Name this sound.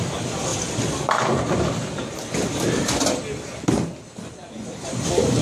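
bowling pins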